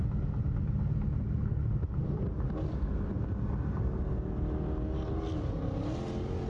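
Dodge Scat Pack's 392 HEMI V8 running at speed, heard from inside the cabin as a steady low exhaust rumble. About halfway through, a higher engine note comes in, dips and rises again as the car picks up speed.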